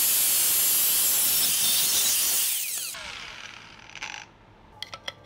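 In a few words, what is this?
hammer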